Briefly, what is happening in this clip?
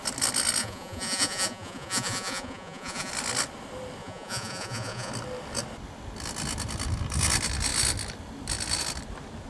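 Small hobby servos of a pan-and-tilt camera mount whirring in about fifteen short, irregular bursts as they swing the FPV camera, over a steady hiss.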